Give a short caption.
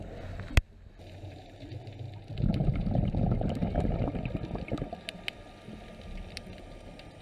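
Scuba diver's regulator breathing underwater.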